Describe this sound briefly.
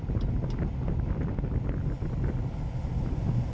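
Steady wind rush on the microphone of a bicycle's action camera at racing speed, mixed with the low rumble of the tyres on the road and a few faint ticks.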